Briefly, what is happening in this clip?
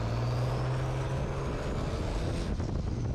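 Minivan engine fitted with a cheap eBay turbocharger running hard.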